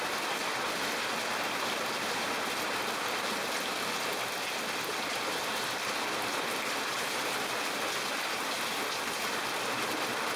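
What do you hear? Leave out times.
Heavy rain falling steadily on pavement, lawn and palm leaves.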